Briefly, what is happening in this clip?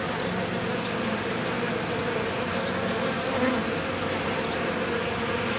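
Honey bees buzzing at a wooden hive entrance: a steady, continuous hum of many wings.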